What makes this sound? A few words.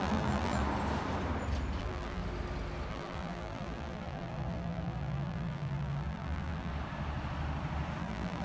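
truck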